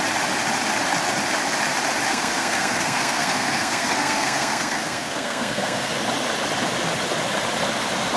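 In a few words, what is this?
rushing water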